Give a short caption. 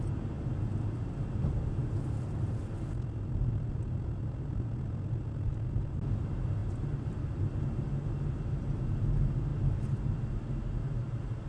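Steady road and engine noise of a car driving, heard from inside its cabin, with a low hum that barely changes.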